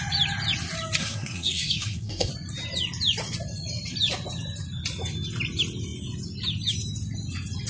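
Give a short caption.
Pigs in a pen snuffling and grunting.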